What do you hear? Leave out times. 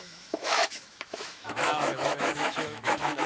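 A bar of surf wax rubbed back and forth across a surfboard's deck, a dry scraping rub in quick strokes.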